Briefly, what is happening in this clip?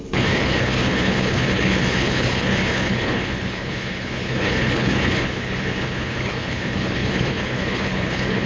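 Avid light aircraft's engine and propeller running steadily at constant power, with wind rush over the airframe.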